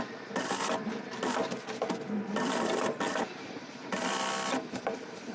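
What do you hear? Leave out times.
Industrial lockstitch sewing machine stitching a bias binding along a skirt hem in short bursts, starting and stopping about a dozen times as the fabric is guided under the needle.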